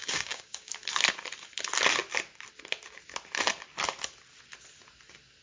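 A sealed trading-card pack wrapper being peeled and torn open by hand, crinkling in a run of short crackles that thin out after about four seconds.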